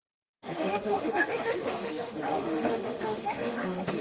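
Many children and adults chattering at once, overlapping voices with no one voice standing out. The sound cuts in abruptly about half a second in, after a moment of dead silence.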